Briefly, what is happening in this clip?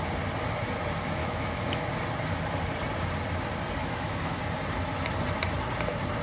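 Wooden spatula stirring thick sambal in a coated wok.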